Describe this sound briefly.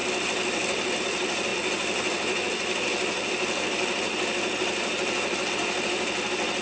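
Electric sewing machine running continuously, stitching along a folded fabric strap.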